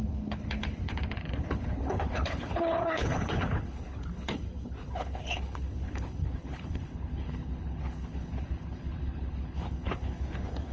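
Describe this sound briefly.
Outdoor background rumble with scattered short crunches and clicks of footsteps on gravel.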